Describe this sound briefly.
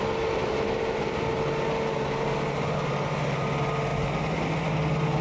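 Zetor Forterra 140 HSX tractor's diesel engine running steadily under load while ploughing.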